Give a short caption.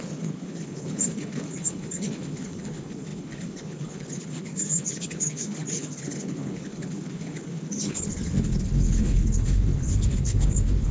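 Ruby-throated hummingbirds whirring and chipping at busy feeders: many short, high chip calls.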